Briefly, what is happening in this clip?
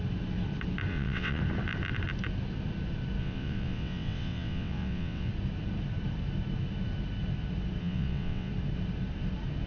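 Steady cabin noise of a Boeing 737 airliner in flight on approach: an even drone of the jet engines and the rushing air, with a faint high whine.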